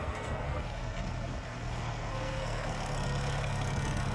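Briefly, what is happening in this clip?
Farm tractor's diesel engine running steadily.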